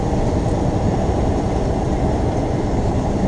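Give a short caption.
Steady engine and road noise inside a semi truck's cab cruising at highway speed, an even low rumble with no distinct events.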